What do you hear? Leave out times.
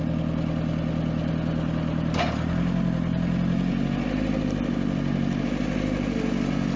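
A Terex 2306 telehandler's Perkins 700 Series four-cylinder diesel engine running, its speed rising and falling several times.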